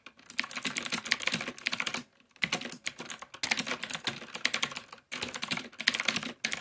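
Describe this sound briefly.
Fast touch-typing at about 80 words a minute on an Xtreme Gaming mechanical keyboard with clicky Outemu Blue switches.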